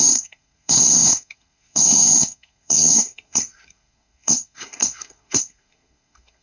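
The 12-volt buzz coil of a small model gasoline engine buzzing in four half-second bursts about a second apart, then a few short blips. This is the ignition being tried for spark after a loose connection was fixed.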